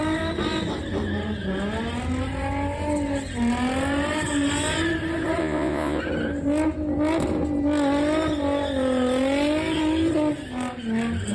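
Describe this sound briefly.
Sedan's engine revving up and down over and over while its rear tyres spin and squeal on the pavement in donuts.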